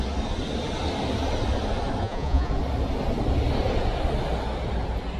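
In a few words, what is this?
traffic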